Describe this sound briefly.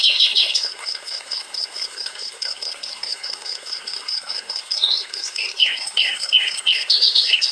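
Insects chirping in a steady, fast high-pitched pulse.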